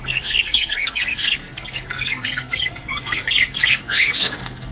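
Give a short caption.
Budgerigars chattering and warbling: a fast, continuous stream of chirps and squawks in spells with short lulls, the courtship and mating chatter of breeding budgies.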